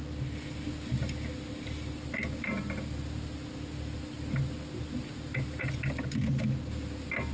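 Scattered knocks and taps on a bass boat's front deck, with short clicks, over a low steady hum; a sharp knock right at the start and another cluster near the end.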